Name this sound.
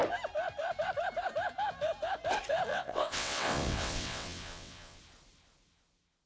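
laughter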